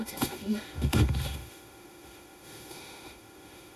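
A few short vocal sounds, then one loud thump about a second in, like something knocking against the recording phone.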